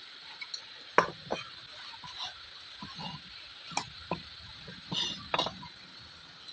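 Scattered light clicks and taps, about six in all, from small hand tools knocking against components and the board during soldering work; the sharpest comes a little over half a second in.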